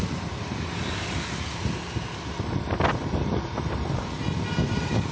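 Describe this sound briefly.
Road traffic and rumbling wind on the microphone from a moving vehicle.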